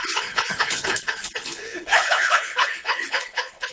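Off-camera laughter: a person snickering and chuckling in short, irregular bursts.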